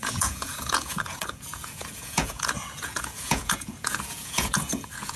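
Plastic clicking and scraping as the cleaned drain filter of a Samsung washing machine is pushed back into its housing and twisted home, with short sharp clicks about a second apart.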